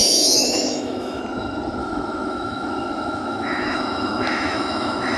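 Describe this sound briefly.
LNER Class 801 Azuma electric train passing slowly along the platform.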